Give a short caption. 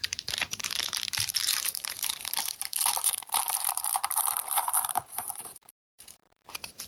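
Foil trading-card booster pack wrapper crinkling in the hands and being torn open.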